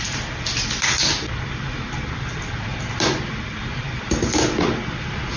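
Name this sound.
toy pieces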